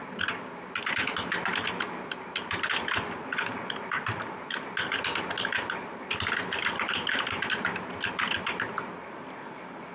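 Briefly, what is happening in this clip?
Typing on a computer keyboard.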